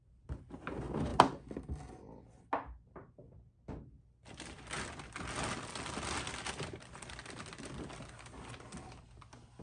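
Cardboard box being handled, with knocks, scrapes and one sharp knock, then a large thin plastic bag crinkling and rustling steadily for about five seconds as hands pull it off a figure.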